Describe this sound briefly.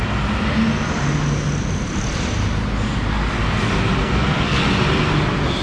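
Steady low rumbling background noise with a faint wavering hum underneath.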